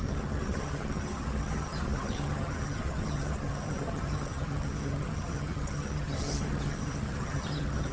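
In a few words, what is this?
insect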